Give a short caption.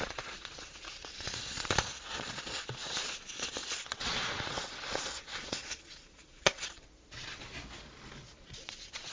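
Dry, molded baking soda being crushed and crumbled by hand: an uneven run of crunching and crackling with sharp snaps.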